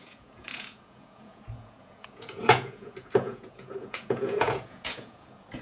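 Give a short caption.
K'nex plastic rods and connectors clicking together as they are snapped into place by hand, in irregular clusters of sharp clicks with short pauses between.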